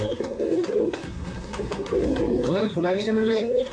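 Domestic pigeons cooing: a run of low, wavering coos, with a man's voice briefly about two and a half seconds in.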